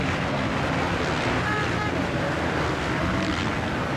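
Motocross venue ambience: the steady hubbub of a large outdoor crowd with an engine running underneath and snatches of voices.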